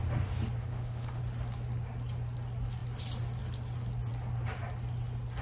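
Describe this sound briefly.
Pot of pork in lard and liquid bubbling on a gas burner, with scattered small drips and splashes of liquid over a steady low hum.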